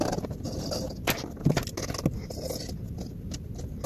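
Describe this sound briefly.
Pencil strokes on paper, sped up by the time-lapse into quick scratching and pattering, with a few sharp clicks scattered through.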